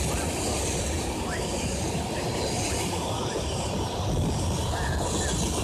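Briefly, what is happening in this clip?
Long freight train of tank cars rolling past close by: a steady loud rumble of wheels on the rails.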